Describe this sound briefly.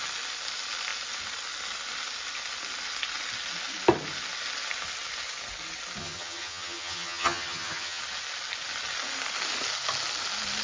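Chicken wings and diced vegetables in jerk marinade sizzling in a stainless steel pot while being stirred with a spoon, the spoon knocking sharply against the pot now and then.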